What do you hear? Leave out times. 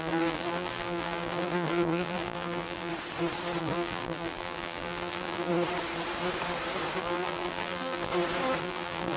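A swarm of wasps buzzing as they feed: a steady hum.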